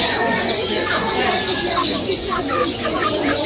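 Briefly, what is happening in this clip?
Many caged birds calling together: high chirps and low cooing, steady and unbroken, over faint background voices.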